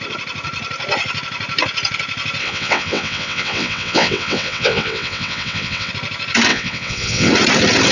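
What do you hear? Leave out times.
Concrete block machine: a few scattered knocks and scrapes as the concrete mix is worked into the mould.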